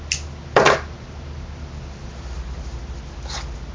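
A metal multi-tool being handled and set down on a wooden tabletop: a light click, then a sharp double clack about a second in, and a faint tick near the end, over a steady low hum.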